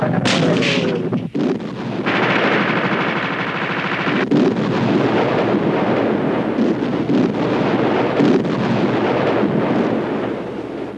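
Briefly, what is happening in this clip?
Battle soundtrack of sustained rattling machine-gun and rifle fire, changing abruptly at several edits.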